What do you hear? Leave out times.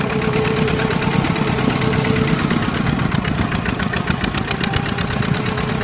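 Single-cylinder diesel engine of a two-wheel walking tractor running steadily under load as it pulls a trailer, a fast even putter with a steady whine running through it.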